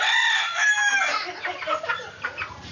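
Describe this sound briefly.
Gamefowl chickens clucking, with a rooster crowing.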